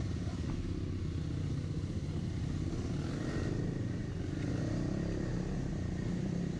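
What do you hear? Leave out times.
Kawasaki KLX300R dirt bike's single-cylinder four-stroke engine running steadily at low trail speed.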